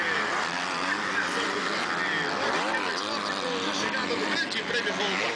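Motocross bikes racing on a dirt track, several engines revving up and down and overlapping as the riders accelerate and take jumps.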